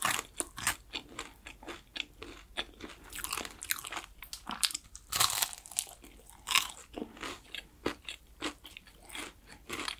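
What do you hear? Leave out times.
Close-miked biting and chewing of flaky, caramelized kouign-amann pastry: a dense, continuous run of crisp crunches and crackles as the layers break.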